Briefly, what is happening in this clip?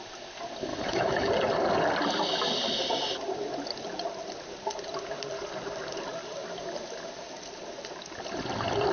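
Scuba diver breathing through a regulator, recorded underwater.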